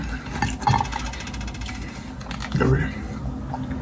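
Light clicks and taps as a soft chocolate chip cookie is picked up off a plate by hand, with a brief murmur from the eater about three seconds in.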